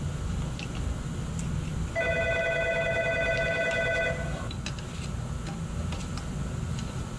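A telephone ringing once, a steady multi-toned ring about two seconds long, starting a little over one and a half seconds in, over a low steady hum with a few faint metal clicks.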